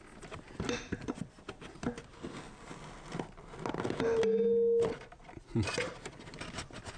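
Hands working in a car footwell: floor carpet rustling and scraping, with small clicks and knocks against the metal of the pedal box. About four seconds in comes a short steady high tone, lasting under a second, louder than the handling.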